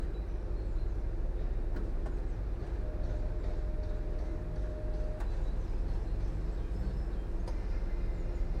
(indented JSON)
{
  "title": "housing complex, mateckiego street - new apartments",
  "date": "2019-06-06 10:36:00",
  "description": "construction site at the Mateckiego street. Once a small and quiet housing complex grew over the years. New apartments are being build all around the area. Construction site sounds bother the inhabitants as the works start around five in the morning, also at weekends. Only the deer that live on the grassland nearby don't seem to care. Even when there are heavy thumps and noise from the site, they don't even wake up from their sleep. The construction impacts the inhabitants on many levels. Grass spots where people used to walk their dogs have been fenced to store the building materials. A makeshift soccer field has been removed as well. Usual sounds of kids playing soccer also therefore vanished from regular weekend soundscape. (roland r-07)",
  "latitude": "52.46",
  "longitude": "16.90",
  "altitude": "98",
  "timezone": "Europe/Warsaw"
}